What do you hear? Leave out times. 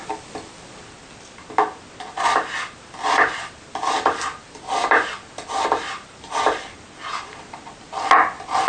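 Kitchen knife finely chopping an onion on a bamboo cutting board.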